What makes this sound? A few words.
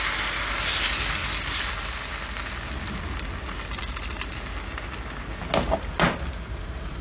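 frying batter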